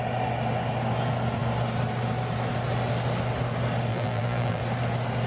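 O-scale three-rail model train cars rolling past on the track: a steady rumble of metal wheels on rail over the low diesel-engine hum from the MTH F40PH locomotive's sound system. Just before the end a model train horn starts to sound.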